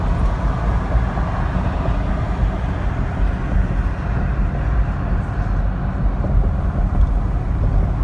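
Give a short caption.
Car driving along a city street.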